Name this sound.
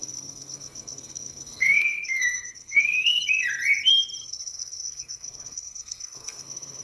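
white-rumped shama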